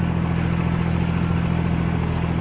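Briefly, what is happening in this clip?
Kubota BX25D subcompact tractor's three-cylinder diesel engine running steadily while its backhoe digs out a stump.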